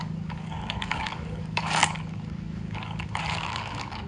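Plastic toy tanker truck run over rough concrete: its wheels and mechanism rattle and click, with short scrapes, the loudest about two seconds in.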